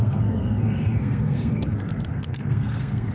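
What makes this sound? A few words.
handling noise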